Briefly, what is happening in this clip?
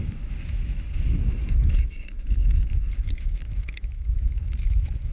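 Wind rushing over an action camera's microphone during a snowboard run, with the hiss and scrape of the board sliding through snow.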